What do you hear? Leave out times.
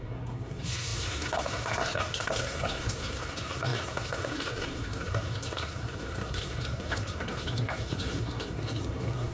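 Battered kangkong (water spinach) leaves deep-frying in hot oil: a dense sizzling hiss with crackles.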